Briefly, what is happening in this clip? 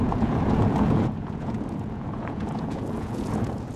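Mercedes-Benz C-Class All-Terrain driving off-road on a dirt track: a loud, noisy rumble of tyres on loose dirt and the engine underneath, swelling and dipping several times.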